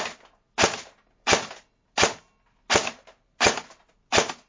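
Cyma SR25 airsoft electric gun (AEG), with a high-speed motor on an 11.1 V LiPo, firing seven single shots on semi-auto, evenly spaced a little under a second apart, into a chronograph.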